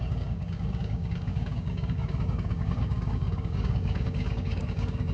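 A 1955 Chevrolet 3100 pickup's twin-turbo 383 cubic-inch stroker V8 running at a steady idle: a low, rapid exhaust pulse with no change in engine speed.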